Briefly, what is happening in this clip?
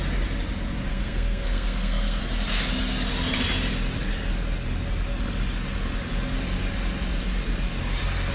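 Off-road 4x4 vehicle's engine running while driving, a steady low drone.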